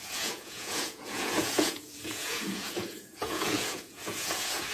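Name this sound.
hand mixing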